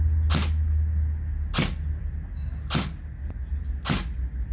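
MP5-style gel blaster fitted with a flash hider, fired in single shots: six sharp clicks about 1.2 seconds apart, over a steady low hum.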